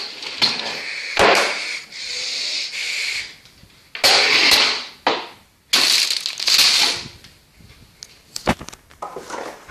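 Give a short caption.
Food packages and containers handled roughly in an open fridge: spells of plastic crinkling and rustling broken by sharp knocks and clatters.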